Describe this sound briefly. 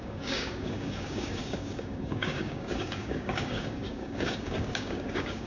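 Cardboard product box being handled and pried open: soft rubbing and scraping of cardboard with scattered light taps and clicks.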